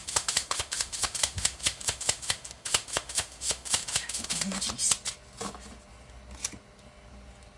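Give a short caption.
A deck of tarot cards being shuffled by hand.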